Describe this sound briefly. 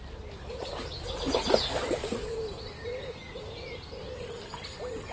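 Songbirds singing and chirping all through.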